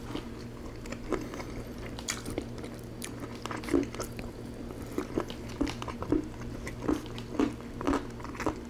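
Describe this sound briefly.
Close-miked eating of rotisserie chicken: chewing and wet mouth smacks while gnawing meat off the bone.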